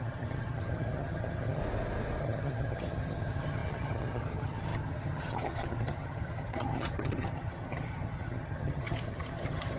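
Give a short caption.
Thin plastic bag crinkling and rustling in bursts as sunglasses are unwrapped and handled.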